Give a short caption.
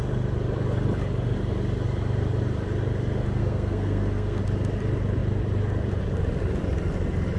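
A motorcycle engine running steadily under way, with road and street noise.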